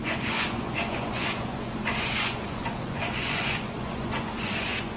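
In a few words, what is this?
paintbrush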